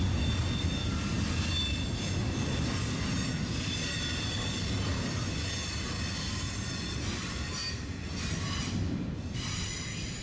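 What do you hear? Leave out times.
Freight train rolling past close by: a steady low rumble from the cars, with steel wheels squealing high against the rails in several tones that come and go, and a few clacks.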